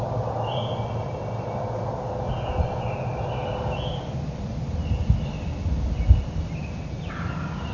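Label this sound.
songbird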